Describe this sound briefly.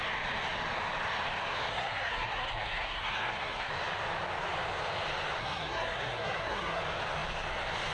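Boeing 737-800's CFM56-7B jet engines running at taxi power as the airliner taxis past close by: a steady, loud whine and rush.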